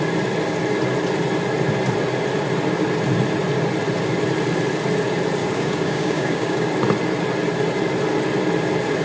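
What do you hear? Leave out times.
Chicken pieces deep-frying in a pan of hot oil, a steady sizzling and bubbling, with a few light taps now and then.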